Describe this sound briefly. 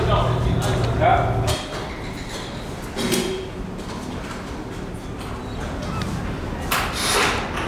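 Low, steady hum of a small boat's motor.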